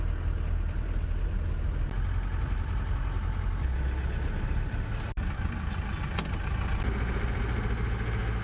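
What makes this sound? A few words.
car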